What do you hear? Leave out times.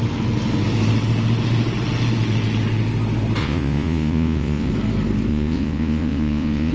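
A motor vehicle engine running.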